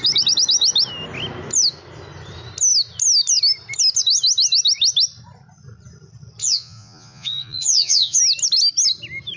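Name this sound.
white-eye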